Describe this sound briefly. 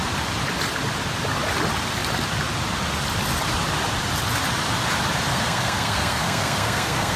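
Creek water running steadily among boulders, an even rushing sound with a few faint ticks.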